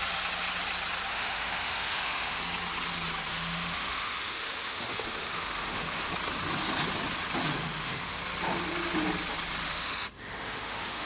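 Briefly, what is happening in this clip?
Heavy truck diesel engine running steadily while the truck's hydraulic outrigger legs lift its front end.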